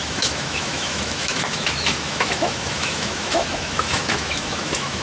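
Wood cooking fire crackling, with scattered sharp pops and clicks at irregular intervals, and faint clucking of chickens.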